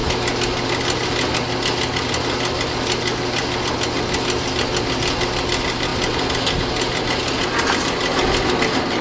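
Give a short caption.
Drill press running steadily, its number 7 twist bit drilling through quarter-inch steel angle iron.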